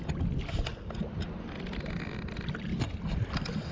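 Bare feet wading through ankle-deep water, making a run of small irregular splashes.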